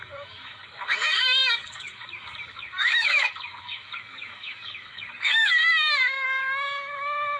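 Civet calls: three cat-like wailing calls, the first two short and wavering, the third longer, falling in pitch and then held as a steady drawn-out tone, over a steady high-pitched background hiss.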